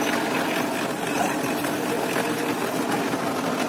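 Engine idling steadily with an even hum.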